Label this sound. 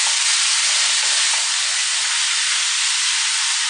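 frying onions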